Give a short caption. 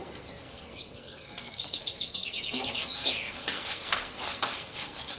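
A large paintbrush scrubbing acrylic paint across a stretched canvas in long back-and-forth horizontal strokes, a dry, scratchy rubbing that comes in runs with short pauses between.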